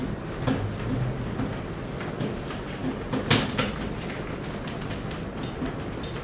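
Handheld whiteboard eraser rubbed across a whiteboard in repeated short wiping strokes, with one louder knock about three and a half seconds in.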